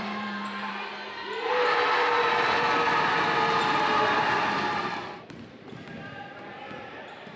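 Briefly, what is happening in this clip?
A basketball being dribbled on a hardwood gym floor, with players' and spectators' voices in the hall.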